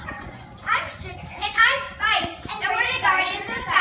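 Children's voices: high-pitched shouts and chatter with no clear words.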